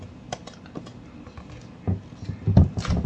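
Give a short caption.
Light clicks and taps of a spatula against a stainless steel mixing bowl and glass loaf pan as thick batter is scraped out and spread.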